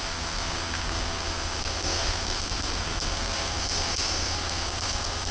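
Computer keyboard keys tapped and a mouse clicking: scattered short clicks, most of them from about one and a half seconds in, over a steady low hum.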